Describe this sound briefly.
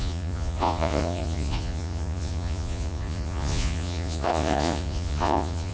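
Plastic dishes knocking and clattering against each other and the stainless steel sink as they are rinsed under a running tap, in scattered short bursts over a steady splash of water.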